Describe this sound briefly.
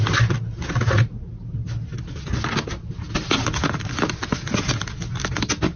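A handmade paper blind bag being handled and torn open by hand: paper rustling and tearing in irregular bursts.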